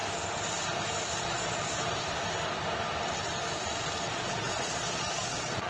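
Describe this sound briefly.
A wood lathe spinning a palm-wood goblet while sandpaper is held against it: a steady rushing sanding hiss over the lathe's motor.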